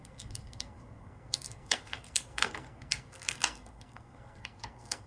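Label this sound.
clear stamp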